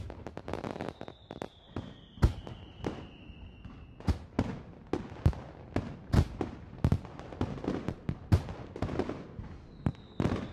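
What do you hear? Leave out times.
Fireworks going off: a dense, irregular run of sharp bangs and crackles, with several long whistles that slide down in pitch.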